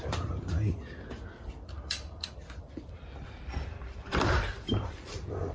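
Handling clicks and knocks in a small room, with one loud sharp knock about four and a half seconds in.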